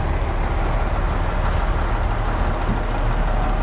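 Bus engine idling close by, a steady low rumble, over the noise of a queue of stopped traffic.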